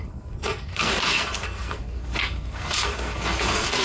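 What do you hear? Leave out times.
Clicks, knocks and short clattering noises of hand work at a mower's rear wheel.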